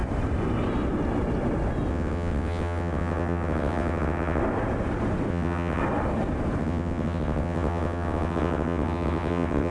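Boeing 777 jet engines running: a loud, even noise, heaviest in the low rumble, with no change in level.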